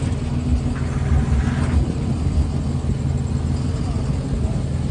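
Steady low rumble of a moving vehicle's engine and road noise.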